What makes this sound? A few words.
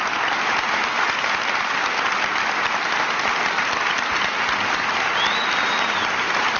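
applause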